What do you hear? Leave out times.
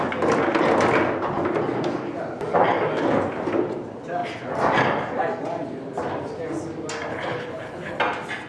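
Many voices chattering in a bar, with frequent sharp clacks and knocks of pool balls. Some come from balls being taken from a coin-operated pool table's ball return and set into the rack.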